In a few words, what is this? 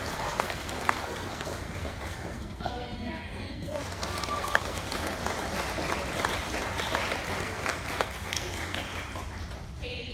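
applause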